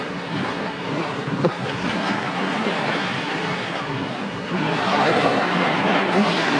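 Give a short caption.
Wind buffeting the microphone over the wash of sea waves.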